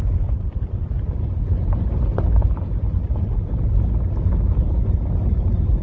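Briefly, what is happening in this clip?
A vehicle driving along a dirt road, heard from on board: a steady, loud, low rumble of engine and road noise.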